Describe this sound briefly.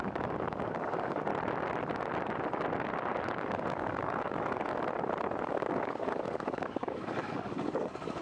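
Rushing wind on the microphone and a running engine while riding along a road.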